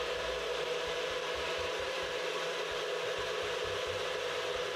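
Nutribullet blender motor running steadily at full speed, blending a thick, fruit-heavy berry shake in a second quick blast.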